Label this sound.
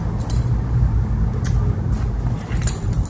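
dog leash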